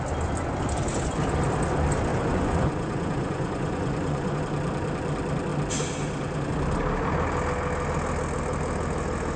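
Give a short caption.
Ikarus EAG E95 coach's Scania diesel engine running under way, heard from inside the passenger cabin along with tyre and road noise.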